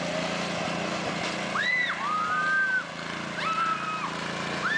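Small engine of a riding garden tractor running steadily as it tows a loaded wagon. From about two seconds in, the girls riding in the wagon let out high-pitched squeals three or four times.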